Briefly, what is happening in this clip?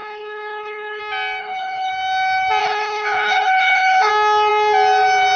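Train horn sounded in a series of long two-tone blasts as an SNCF passenger train of Corail coaches approaches.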